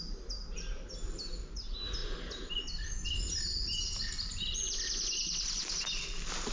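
Woodland birdsong: several small birds chirping and whistling short falling phrases, with a fast high trill about four and a half seconds in, over a steady low rumble. A few sharp clicks come near the end.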